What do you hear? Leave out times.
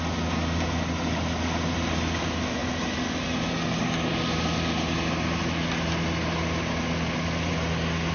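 Kubota combine harvester running steadily while cutting and threshing rice: a constant low diesel engine hum with the machinery noise over it.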